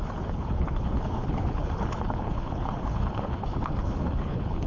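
Mountain bike rolling over a rough gravel dirt trail, with wind buffeting the bike-borne camera's microphone and many scattered ticks and rattles from stones and the bike.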